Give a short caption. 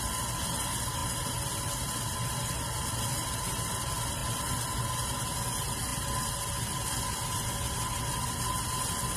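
Red metal electric fan running steadily: an even rush of air over a motor hum, with a constant high tone.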